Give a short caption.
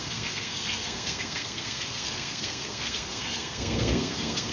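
Heavy rain falling steadily, with drops splashing off a nearby roof edge. Thunder rumbles several times through it.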